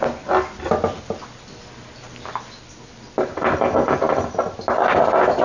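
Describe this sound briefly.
Stabilo Woody crayon scribbling and scratching across the waxy surface of a cold wax and oil painting: clusters of quick strokes with short pauses.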